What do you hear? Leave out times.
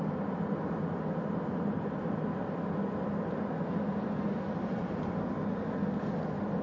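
Steady road noise of a car driving at speed, heard from inside the cabin: engine and tyre rumble at an even level.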